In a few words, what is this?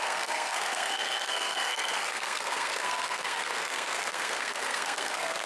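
applause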